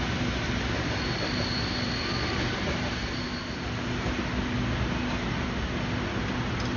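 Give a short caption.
Steady low rumble of electric double-deck suburban trains at a distance, one moving away and another far off.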